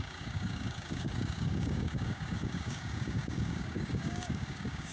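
Ford 3610 tractor's three-cylinder diesel engine running at low speed as the tractor reverses, with an uneven low rumble.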